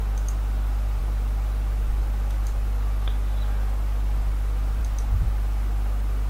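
A handful of faint, scattered computer mouse clicks over a steady low electrical hum.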